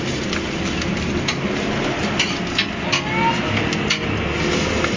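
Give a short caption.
Egg-coated shami kababs sizzling in oil on a flat steel griddle, with a metal spatula clicking and scraping against the steel as they are pressed and turned.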